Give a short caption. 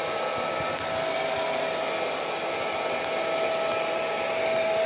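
Hand-held hair dryer blowing steadily, with a faint motor whine, drying a boxer dog's coat after a bath.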